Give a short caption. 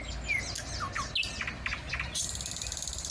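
Songbirds singing: many sharp chirps and whistled notes.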